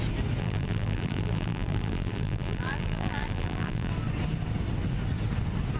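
Steady low rumble inside the passenger cabin of a Boeing 757 airliner on final approach: engine and airflow noise at an even level throughout.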